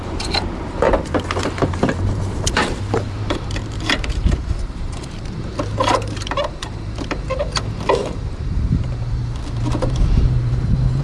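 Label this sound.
jumper lead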